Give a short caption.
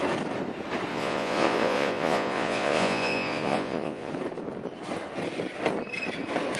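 MRS freight train's flat wagons rolling past close by: a steady rumble of wheels on rail, with clatter over the rail joints and a few short wheel squeals.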